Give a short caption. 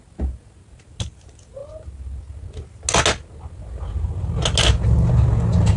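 Hands working on a cardboard box: a few sharp taps and knocks.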